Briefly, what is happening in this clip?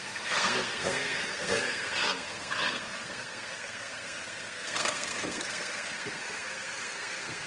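Classic Nissan car engines running, with repeated short revs and throttle blips rising above the idle.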